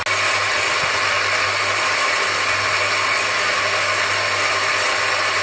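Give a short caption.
Bench grinder running with a steady low hum while a small nagasui (Klawing jade) stone is held against its spinning abrasive wheel, giving a continuous grinding hiss.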